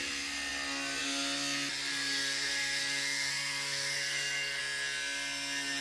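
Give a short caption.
Hand-held angle grinder spinning up and cutting into a metal pipe, with a steady high whine and grinding hiss.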